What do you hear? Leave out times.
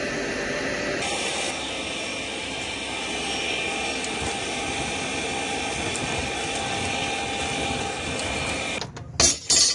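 Hot forged steel quenched in a can of oil.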